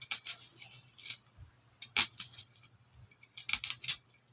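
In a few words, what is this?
knife cutting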